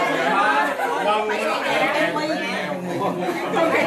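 Several people talking over one another at once: lively group chatter.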